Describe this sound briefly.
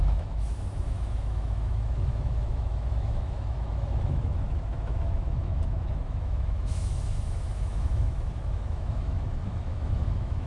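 Inside the cab of a MAN TGX 470 tractor unit on the move: the diesel engine and road noise run as a heavy rumble, broken several times by short hisses of compressed air from the truck's air brakes.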